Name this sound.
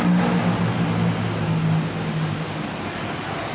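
vehicle engine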